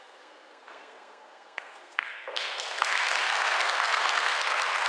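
A few sharp clicks of pool balls striking, then audience applause breaking out about two and a half seconds in and going on steadily, greeting the match-winning shot in a 9-ball final.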